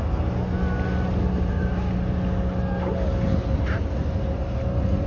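Boat engine running steadily, a low drone with a steady hum held above it.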